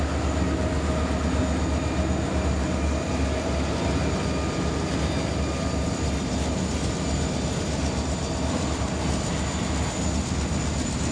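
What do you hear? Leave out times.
A trio of EMD GP-series diesel locomotives passing close by under power.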